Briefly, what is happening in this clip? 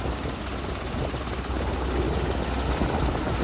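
AgustaWestland AW101 Merlin helicopter flying, its rotor thudding under a high turbine whine.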